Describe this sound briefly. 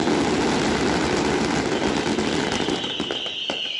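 Daytime fireworks going off in a rapid, unbroken string of crackling bangs. A high falling whistle repeats over them for much of the time.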